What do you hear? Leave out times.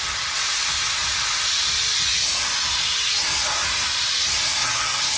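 Compressed air hissing steadily through a clip-on air chuck into the inner tube of a large rear tractor tire, inflating it to seat the tire bead on the rim.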